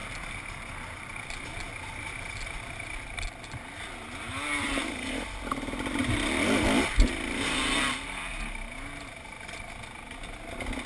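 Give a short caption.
Dirt bike engine revving up and down as it is ridden along a rough trail, heard from the rider's helmet.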